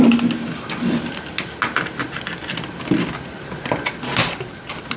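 Small screwdriver prying and scraping at the casing of a Panasonic SL-CT810 portable CD player. Several sharp clicks sound, the loudest a little over four seconds in, as the casing's hidden snap clips are worked loose.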